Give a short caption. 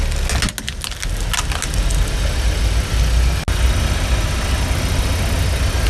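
Car engine running low while its tyre rolls slowly over small objects on asphalt, with scattered sharp cracks, crunches and clicks as plastic toys and a small tin are crushed under the tyre.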